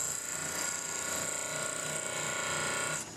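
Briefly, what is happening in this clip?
Bench grinder wheel grinding the flank of a mild steel lathe-tool blank.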